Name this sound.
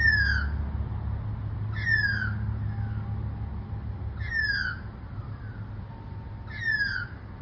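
magpie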